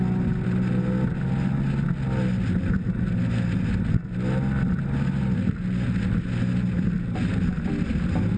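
Yamaha outboard motor on a Phantom 21 speedboat running at speed, a steady low drone under rushing wind and water noise, with a brief dip about four seconds in.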